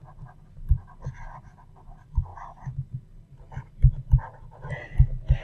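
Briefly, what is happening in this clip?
Pen stylus writing on a tablet: faint scratching strokes with light taps of the pen tip, coming and going unevenly.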